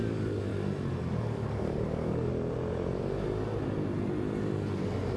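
Pit bike engine running on track, heard from onboard, its pitch holding fairly steady with small rises and falls through a corner.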